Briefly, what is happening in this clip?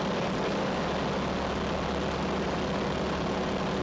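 Nanchang CJ-6A trainer's nine-cylinder radial engine and propeller running steadily in flight, heard from inside the cockpit. It is a loud, even drone with a strong low hum and small shifts in pitch.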